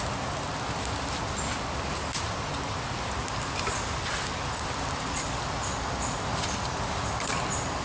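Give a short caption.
Small kindling fire of sticks crackling faintly.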